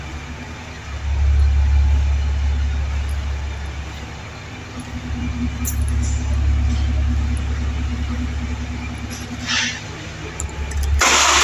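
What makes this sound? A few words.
truck engine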